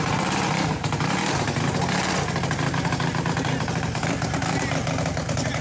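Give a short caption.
Small junior dragster engine running with a rapid, choppy exhaust beat.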